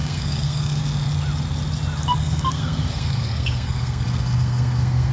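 Steady low drone of the radio-controlled model airplane's motor and propeller flying overhead, dropping a little in pitch about three seconds in, with a few faint bird chirps.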